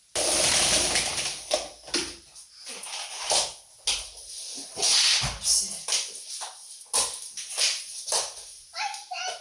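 Wet string mop being swished and pushed across a laminate floor in irregular strokes. A child's voice babbles near the end.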